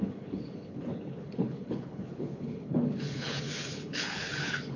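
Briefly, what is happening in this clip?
Train carriage running along the track, heard from inside: a steady low rumble with small irregular knocks from the wheels and rails.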